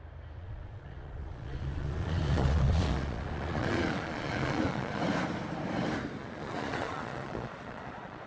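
MBTA commuter rail train passing close at speed: the diesel locomotive's low rumble swells to its loudest about three seconds in, then the coaches rush by with a steady clickety-clack of wheels over rail joints, easing off as the cab car draws away.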